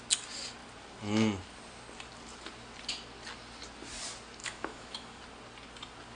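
A person chewing a mouthful of a Vietnamese-style pork rib sandwich, with soft clicks from the mouth and a short closed-mouth hum about a second in.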